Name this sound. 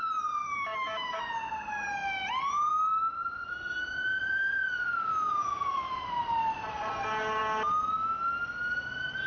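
fire truck siren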